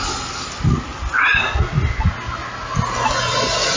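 Wind buffeting a phone's microphone in irregular low rumbles and thumps. About one and a half seconds in there is one short, high-pitched sound that rises in pitch.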